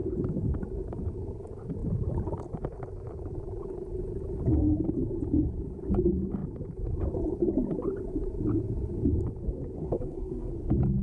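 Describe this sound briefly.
Muffled underwater sound from an action camera in its waterproof housing: an irregular low rumbling and gurgling of water moving around the camera.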